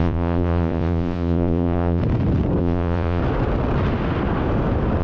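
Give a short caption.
Skydiving freefall wind blasting across a body- or helmet-worn camera's microphone.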